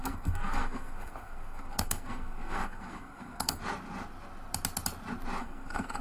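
Computer keyboard typing: irregular keystrokes and clicks, some in quick runs.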